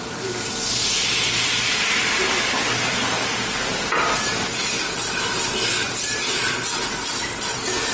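A white sauce of milk, butter and cream cheese sizzling in a hot skillet as a spatula stirs it. Just after four seconds there is a sharp knock. After that comes a quick run of scrapes as the spatula drags the thickened sauce across the pan bottom.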